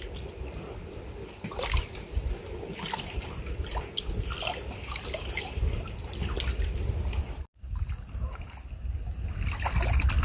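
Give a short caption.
Stream water trickling, with irregular small splashes.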